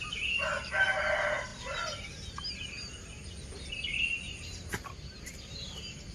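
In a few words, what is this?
rooster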